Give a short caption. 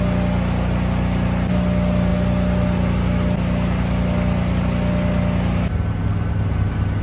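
Stick welding with 3/32 7018 rod: the arc's steady crackle and sizzle over the drone of an engine-drive welder running under load.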